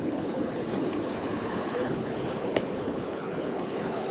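Street ambience: a steady hum of distant traffic and murmuring voices. A sharp click comes a little under three seconds in, and a faint high whine starts about two seconds in.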